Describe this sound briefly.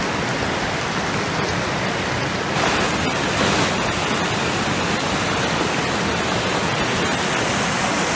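River rapids.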